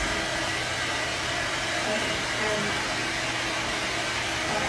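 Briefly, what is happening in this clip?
Hair dryer running steadily with a constant rushing hiss.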